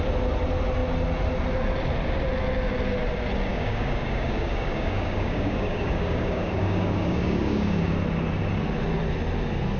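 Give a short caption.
Steady, loud rumbling ride noise from a moving bike: wind buffeting the microphone over road noise.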